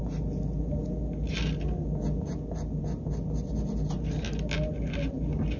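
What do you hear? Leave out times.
Graphite pencil scratching on paper in quick, repeated short strokes as a drawing is outlined and shaded. It is faint, with a steady low hum underneath.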